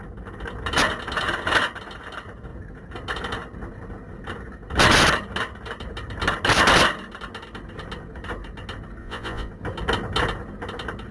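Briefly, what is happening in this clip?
Camera rattling and clattering in a bicycle basket as the bike is ridden along the road: irregular loud bursts of rattling over a steady background of riding noise. The uploader calls it really rattly and noisy.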